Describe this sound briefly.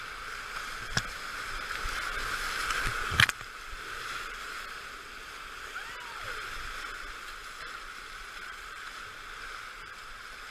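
Rushing whitewater rapids heard close up from a kayak, a steady loud wash of churning water.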